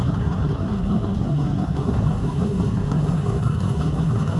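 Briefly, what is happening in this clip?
Modified 1970 Chevrolet Chevelle SS's V8 engine idling loudly with a steady, rapid throb as the car rolls slowly past.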